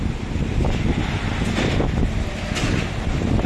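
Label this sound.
wind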